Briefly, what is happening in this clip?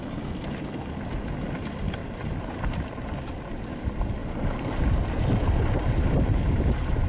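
Motorbike running on the move, with wind buffeting the microphone.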